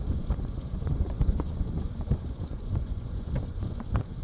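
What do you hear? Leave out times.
Wind buffeting the microphone of a bike-mounted camera on a road bike travelling at about 36–39 km/h, a loud rumble that rises and falls, with road noise and scattered sharp clicks and knocks.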